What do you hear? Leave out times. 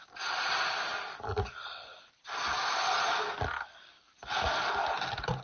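A person blowing up latex party balloons by mouth.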